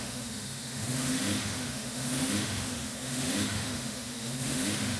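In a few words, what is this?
car engine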